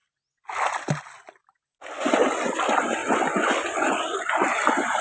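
Water splashing and sloshing in an uneven rhythm from about two seconds in, from someone wading through shallow water; before it, a short burst of noise between stretches of dead silence.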